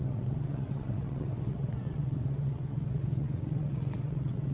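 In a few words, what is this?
vehicle engine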